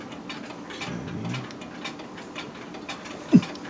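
Screwdriver turning and tightening a screw in the brass plate of a clock movement: faint, irregular small clicks and scrapes of metal on metal. One short, loud squeak that falls in pitch comes about three and a half seconds in.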